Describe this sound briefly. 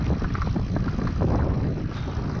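Wind buffeting the microphone of a mountain bike in motion, mixed with the rumble and rattle of the bike's tyres and frame on an off-road trail.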